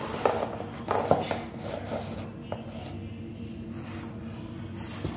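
Plastic fashion dolls being handled and set down on a wooden floor: a few light knocks and soft rubbing, spread out over several seconds.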